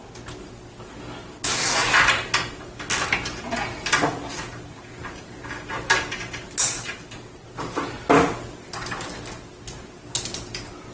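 Bundles of computer power and data cables rustling, scraping and knocking against the steel computer case as they are routed and tied by hand, with scattered clicks. A longer scrape comes about two seconds in, and one sharp click, the loudest sound, near seven seconds.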